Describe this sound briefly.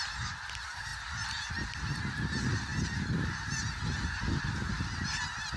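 A huge flock of snow geese calling all at once: a dense, unbroken din of overlapping honks.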